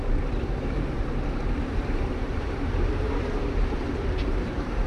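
Steady wind rush and low rumble on an action camera's microphone while riding a bicycle.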